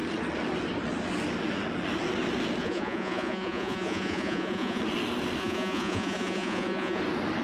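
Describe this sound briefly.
A pack of four-stroke supercross dirt bikes racing around the stadium track: a loud, steady, massed engine drone that does not let up.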